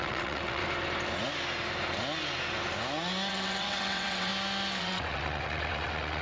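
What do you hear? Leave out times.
UTB Universal 651M tractor's four-cylinder diesel engine idling steadily.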